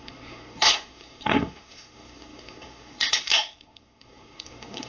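A knife punctures a beer can with a sharp pop, followed about half a second later by a second pop with a short spray as beer bursts out. About two seconds later comes a quick run of three or four sharp snaps as the can's pull-tab is popped open to shotgun the beer.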